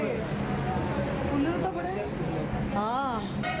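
People talking in a room, with one smooth tone that rises and then falls, lasting about half a second, around three seconds in.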